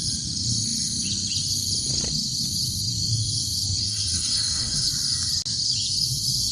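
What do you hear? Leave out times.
A steady, high trilling insect chorus with a low rumble beneath it, and a few faint short bird chirps.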